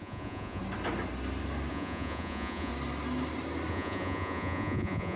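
Recycling truck's engine running and pulling away, with a faint rising whine. A sharp click comes about a second in, and a louder thump near the end.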